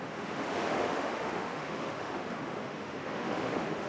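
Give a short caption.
Surf washing on a beach.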